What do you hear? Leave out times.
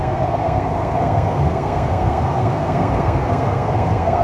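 A Thomson-East Coast Line metro train (set CT251) running at speed through a tunnel, heard from inside the leading car.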